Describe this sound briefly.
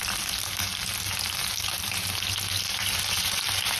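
Chunks of meat with onion and garlic sizzling in a nonstick frying pan.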